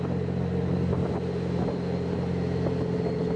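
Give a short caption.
Twilight Express Mizukaze (Kiha 87 series diesel-electric hybrid train) running along the track, heard from its open rear observation deck: a steady engine hum with wheel clicks over the rail joints.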